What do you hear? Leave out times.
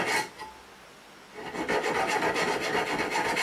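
A thin needle file rasping back and forth across the steel spine of a knife, cutting decorative notches. There are three bursts of rapid short strokes with brief pauses between them.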